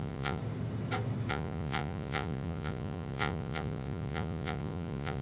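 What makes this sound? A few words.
floppy drive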